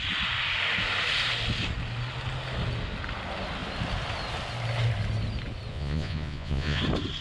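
A 1993 Ford Explorer's 4.0-litre V6 engine and tyres as it drives past, the sound swelling as it nears and passes about halfway through, with wind on the microphone.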